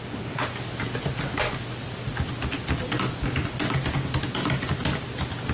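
Typing on a computer keyboard: scattered key clicks, sparse at first and coming more often in the second half.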